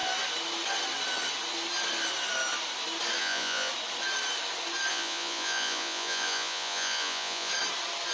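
Table saw cutting a row of shallow, closely spaced kerfs across a piece of wooden L-square stock. It makes a steady sawing noise, with a brief tone coming back every half second or so.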